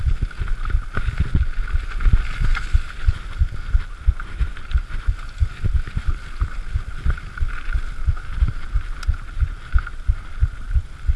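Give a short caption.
Mountain bike ridden fast down a rough forest trail, picked up by a body-worn action camera: a dense, irregular rumble of knocks and rattles from the bike over the bumpy ground, mixed with wind buffeting on the microphone. A steady thin high tone runs above it.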